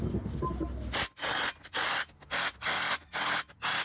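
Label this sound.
impact wrench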